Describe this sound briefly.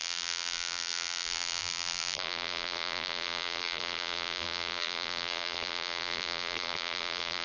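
LEGO Power Functions electric motors whirring, with the plastic gears and the mock engine's pistons of a motorized LEGO Technic 42078 Mack truck clattering. It is a steady high-pitched whir and rattle.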